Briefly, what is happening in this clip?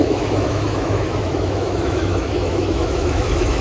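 Autorack freight cars rolling past: a steady rumble of steel wheels on the rails, rising and falling in loudness as the cars go by.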